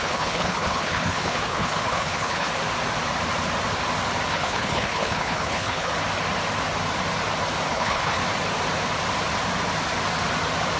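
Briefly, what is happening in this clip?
Steady rushing of an indoor pool's circulating water, with a faint low hum underneath that stays constant throughout.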